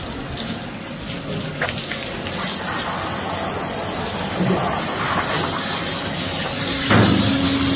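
Running water splashing while a horse is washed. About six and a half seconds in, the sound gets louder and a steady low hum joins it.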